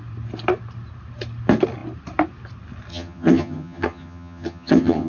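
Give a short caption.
Plastic water bottle repeatedly tossed in bottle-flip attempts and knocking onto a concrete surface.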